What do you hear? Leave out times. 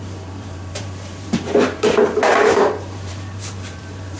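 Clunks, knocks and rattles of welding gear being picked up and handled on a steel workbench.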